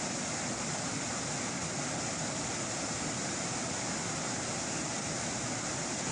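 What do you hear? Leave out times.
A creek running high, rushing steadily over flat rock ledges and small drops: a constant, even wash of whitewater.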